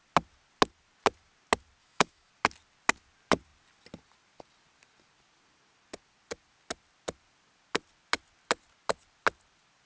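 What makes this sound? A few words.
wood knocking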